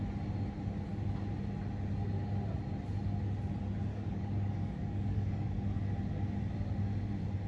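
Steady low hum of supermarket ambience: refrigerated display cases and air handling droning evenly, with no distinct events.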